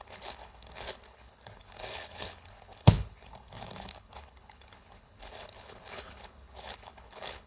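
Plastic layers of a 10x10x10 Rubik's cube clicking and rattling as they are turned by hand in quick, irregular moves, with one loud sharp knock about three seconds in.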